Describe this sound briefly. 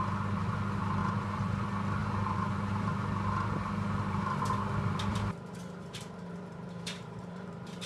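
Vintage New World tumble dryer running: a steady motor hum with the clothes knocking and clicking in the turning drum.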